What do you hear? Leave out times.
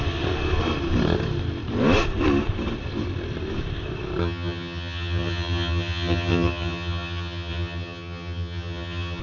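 Dirt bike engines.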